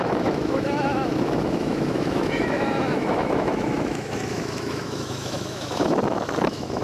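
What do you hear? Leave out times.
1993 Honda XR200R's single-cylinder four-stroke engine running steadily as the bike rides along a dirt road, with wind on the microphone.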